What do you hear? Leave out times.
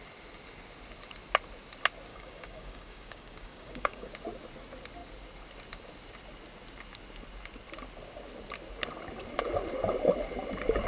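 Underwater sound picked up by an action camera beneath the sea surface: a steady low hiss with scattered sharp clicks.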